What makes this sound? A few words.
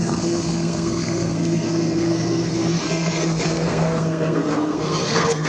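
motor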